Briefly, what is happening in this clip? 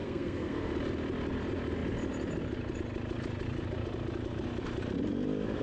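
KTM 300 XC two-stroke dirt bike engine being ridden under constantly changing throttle, its pitch rising and falling again and again.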